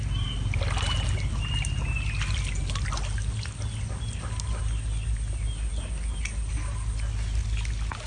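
Water splashing and trickling as a fishing net is gathered and lifted out of shallow, muddy water, with many small scattered splashes and drips.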